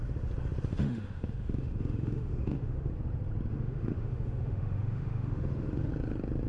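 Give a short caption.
Yamaha MT-15's 155 cc single-cylinder engine heard while riding in traffic over a heavy steady low rumble.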